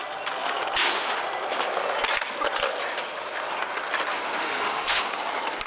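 Skateboard wheels rolling on concrete, with a handful of sharp clacks of boards hitting the ground.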